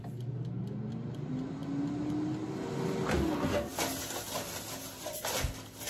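Air fryer basket of fries being handled and shaken: a hum rising in pitch over the first few seconds, then a knock about three seconds in and a few lighter knocks and rattles as the basket and fries are moved.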